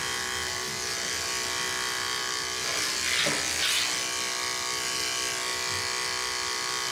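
Electric pet hair clippers running steadily as they trim a small dog's long fur, with a steady motor buzz that gets briefly louder twice a little past the middle.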